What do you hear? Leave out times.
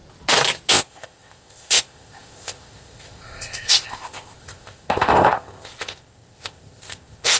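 Adhesive tape being pulled off the roll and torn into strips to bind a prop's handle: a series of short, sharp ripping sounds.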